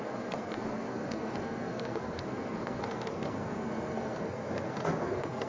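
Steady hiss of room and recording noise with a few faint ticks. Near the end a voice comes in loudly on held notes that change in pitch.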